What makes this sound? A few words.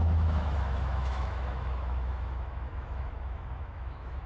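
vehicle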